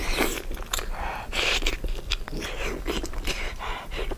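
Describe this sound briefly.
Close-up eating sounds of braised beef tendon: biting and chewing, with wet, sticky mouth clicks and smacks throughout and a few longer, louder sucking sounds.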